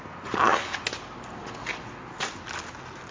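Handling noise from a homemade stabbing tool on a concrete floor: a scuffing scrape about half a second in, then a few sharp knocks.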